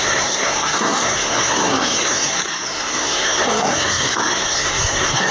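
Light rain outdoors: a steady hiss with faint, scattered drips and ticks.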